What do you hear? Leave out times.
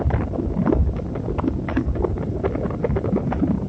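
Sleep noise track: a continuous low, rumbling noise, thick with small crackles and pops throughout.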